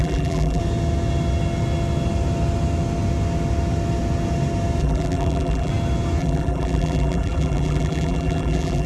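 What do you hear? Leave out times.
Helicopter engine and rotor noise heard from on board: a loud, steady drone with several constant whining tones that stays unchanged throughout.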